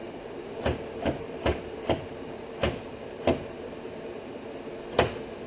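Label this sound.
steel parts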